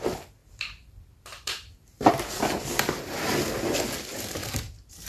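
Packaging rustling and crinkling as a vegetable cutter is pulled out of its box, with a few separate clicks and knocks in the first two seconds and a longer stretch of rustling from about two seconds in.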